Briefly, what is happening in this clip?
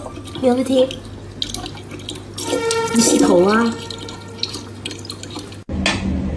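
Tap water running in a thin stream into a plastic bottle.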